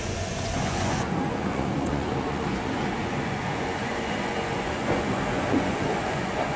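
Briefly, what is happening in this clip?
Night-train passenger coach running along the track, heard from inside.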